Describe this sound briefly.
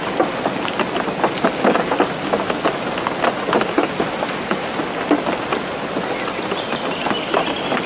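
Steady rain falling, with many close drops tapping sharply through the hiss.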